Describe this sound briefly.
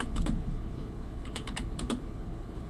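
Typing on a computer keyboard in uneven runs of key clicks with pauses between.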